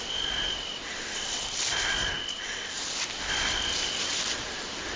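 Night-time cricket chirping: a high, even trill about a second long that repeats roughly every second and a half to two seconds, over a soft steady hiss, with short rustles now and then.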